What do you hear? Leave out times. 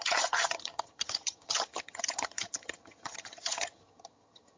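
Foil trading-card pack being torn open and crinkled by hand.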